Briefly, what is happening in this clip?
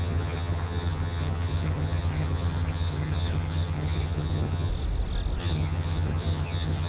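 Crickets chirping in a fast, steady run of high pulses over a constant low city rumble.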